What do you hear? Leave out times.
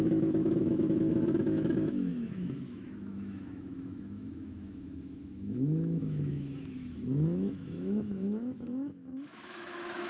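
Mercedes saloon rally car drifting, its engine revving up and down over and over with the tyres squealing and skidding.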